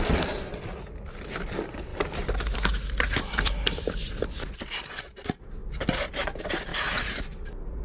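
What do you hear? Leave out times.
Packaging being handled.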